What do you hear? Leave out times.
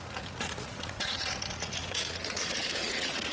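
Longboard deck and wheels clacking and knocking on asphalt several times during a freestyle trick.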